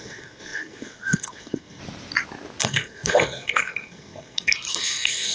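Chewing a mouthful of pineapple close to the microphone: faint wet mouth clicks and smacks, with a few sharper clicks about two and a half seconds in. Near the end a rustling noise starts.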